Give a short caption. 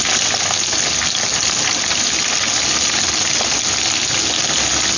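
Frozen french fries deep-frying in hot oil in a frying pan: a steady, dense sizzle with constant fine crackling.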